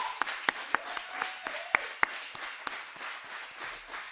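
Audience applauding, with sharp individual claps standing out over the dense clapping; it thins out and fades toward the end.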